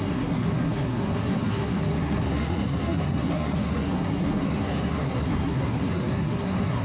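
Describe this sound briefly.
Caterpillar C13 ACERT diesel engine of a NABI 416.15 transit bus, heard from on board, running steadily at idle.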